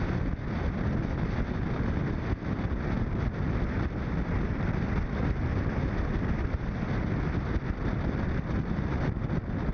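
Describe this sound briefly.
Steady wind rush buffeting a camera microphone mounted on the outside of a moving 1941 Chevy, mixed with the car's road noise as it drives along at speed.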